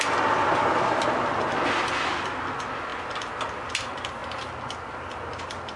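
An igniter clicking several times a second, uneven and sharp, from about two and a half seconds in, being worked to light the gas burner of the truck's coffee and hot-water unit. A steady rushing hiss comes before it and fades under the clicks.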